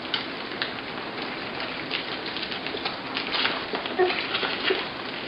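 Litter of 24-day-old Border Collie puppies eating soft food from shallow trays: faint, scattered lapping and smacking clicks, with a couple of brief squeaks about four seconds in.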